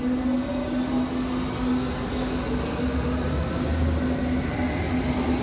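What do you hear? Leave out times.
Berlin U-Bahn train pulling out of an underground station and accelerating past.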